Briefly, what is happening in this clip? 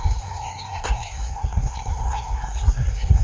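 Bush ambience: many birds calling in short chirps over a steady insect drone.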